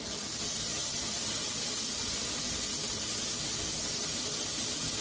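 Water running steadily from a kitchen faucet into a stainless steel sink.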